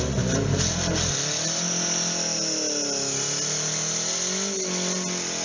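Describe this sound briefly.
Suzuki Jimny's engine revving up and down repeatedly under load as the 4x4 claws its way up a muddy bank out of a stream.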